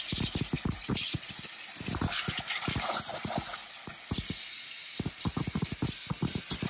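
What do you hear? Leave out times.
Compressed-air blow gun hissing over a V6 engine's valve cover, blowing dirt and debris out from around the ignition coils.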